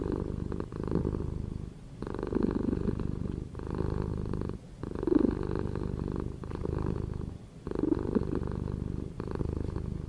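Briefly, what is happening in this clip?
Domestic cat purring close up.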